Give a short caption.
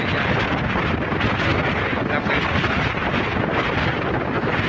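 Steady wind rushing over the microphone of a moving motorbike, an even roar with the bike's running and road noise blended into it.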